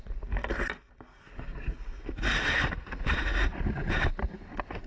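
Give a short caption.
Wind buffeting an action camera's microphone in flight on a tandem paraglider: a steady low rumble with louder gusts of rushing noise, mixed with frequent clicks and rubbing from the hand-held camera pole.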